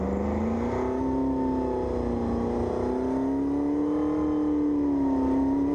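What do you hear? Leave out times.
The 1969 Porsche 908 Longtail's 3-litre flat-eight engine, heard loud from the cockpit.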